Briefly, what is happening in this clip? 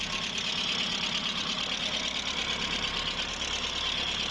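Volkswagen Golf Mk2 GT's four-cylinder engine idling steadily, heard close up in the open engine bay.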